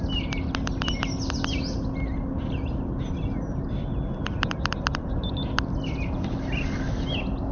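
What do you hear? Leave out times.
Small birds chirping again and again over a steady low hum from the kayak's bow-mounted electric trolling motor, with a few faint clicks.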